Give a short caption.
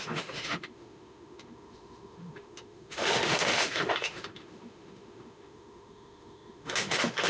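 Plastic bag of shredded cheddar crinkling in three separate bursts as a hand goes into it for cheese.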